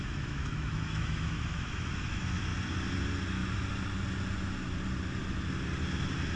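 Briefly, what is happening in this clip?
Motorcycle engine running steadily while riding, the note shifting a little with speed, under a steady rush of wind and road noise from the moving bike, with other motorcycles in the column close by.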